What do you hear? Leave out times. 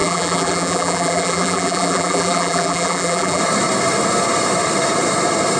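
Gas canister stove burner hissing steadily under a camping kettle as the water heats.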